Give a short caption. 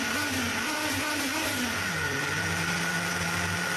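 4.8cc two-stroke nitro glow engine of an FS Racing 31801 1/8-scale monster truck running with its wheels off the ground. It idles with repeated throttle blips that send the revs up and back down several times.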